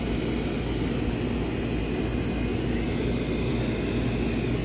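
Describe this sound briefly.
A steady low mechanical drone with a faint high whine held on one pitch, unbroken throughout.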